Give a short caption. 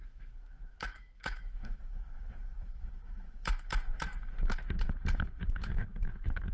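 Paintball markers firing.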